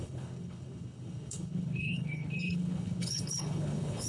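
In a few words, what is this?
flycatcher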